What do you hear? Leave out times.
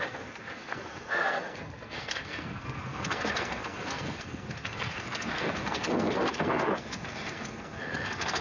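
Polygon Siskiu N9 mountain bike rolling fast down a dirt trail: a steady rush of tyres on dirt and air noise that swells and dips, with frequent rattles and knocks from the bike.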